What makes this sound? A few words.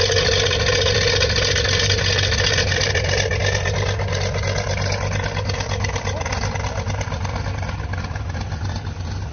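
car engine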